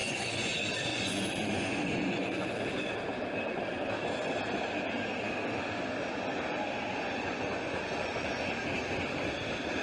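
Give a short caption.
Freight train cars rolling past with a steady rumble of steel wheels on rail.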